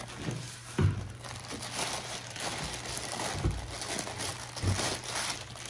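Thin printed plastic wrapping crinkling and rustling as it is pulled off a die-cast model locomotive and tender, with a few dull knocks about a second in, near the middle and past the middle.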